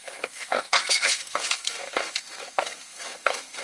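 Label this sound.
sheet metal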